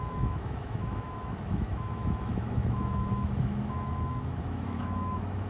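Heavy construction machine's backup alarm beeping steadily, about one half-second beep a second, over the low running of the machines' diesel engines.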